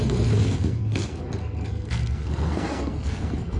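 Black plastic wrapping on a cardboard parcel rustling and crinkling as it is handled, with a few sharper crackles and a steady low hum underneath.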